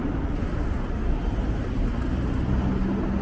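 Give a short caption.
City street traffic: cars running along the road and through an intersection, a steady low rumble.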